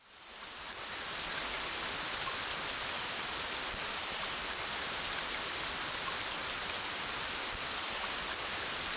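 A plucked-string tune cuts off under half a second in, then steady rain fades in and holds as an even hiss.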